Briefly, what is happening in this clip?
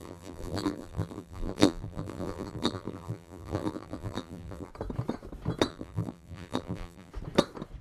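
Glass beer bottles clinking and knocking together inside cardboard boxes as the boxes are moved, in a run of irregular knocks and clinks.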